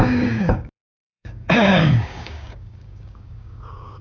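A man's voice: the tail of a laugh, then after a moment of dead silence a loud breathy sigh that falls in pitch and fades. Faint sipping sounds come near the end as he drinks from a small glass.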